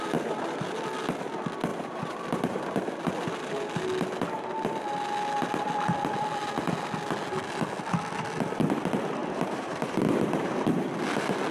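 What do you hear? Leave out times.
Aerial fireworks display of single and multishot effects: many sharp bangs and pops, often in quick clusters, one after another with hardly a pause.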